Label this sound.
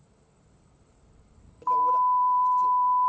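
censor bleep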